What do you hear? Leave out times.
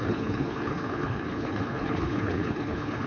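Skip loader truck's engine running under load to drive the hydraulic arms as they lower a steel skip bin.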